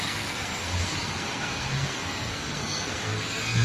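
Street traffic: a steady rumble of vehicles on the road alongside, growing louder near the end as one comes closer.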